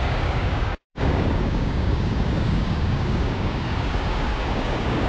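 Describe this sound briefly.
Ocean surf washing onto a beach.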